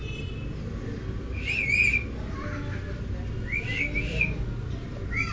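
Pet parakeet giving short, high whistled calls, three times a couple of seconds apart.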